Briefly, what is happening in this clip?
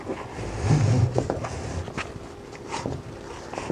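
Nylon tie-down straps being pulled, twisted and fed through a cam buckle against a canoe's hull: irregular scrapes, rustles and sharp clicks and knocks. A faint steady hum runs underneath.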